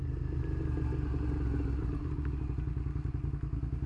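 2006 Suzuki SV650's V-twin engine running steadily, with a fast pulsing beat.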